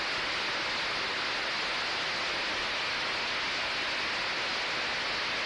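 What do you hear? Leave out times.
Label remover machine of a PET bottle washing plant running with water spraying: a steady, loud rushing hiss with no rhythm or breaks.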